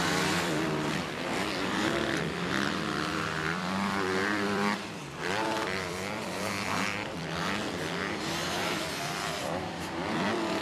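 Honda motocross bike engine revving hard, its pitch rising and falling again and again as the throttle opens and closes, with a brief drop about five seconds in.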